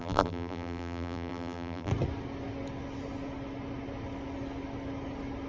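Steady low hum of room noise, broken by a sharp knock about half a second in and a softer double knock about two seconds in, as a slide sandal is handled and set down on the wooden floor.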